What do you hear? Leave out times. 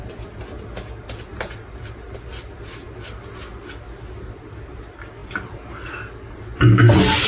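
Boar-bristle shaving brush working lather on the face.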